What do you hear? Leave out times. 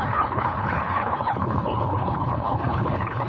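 Luge-style cart rolling fast down a wet paved track: a continuous rumble of wheels on the road mixed with wind on the microphone.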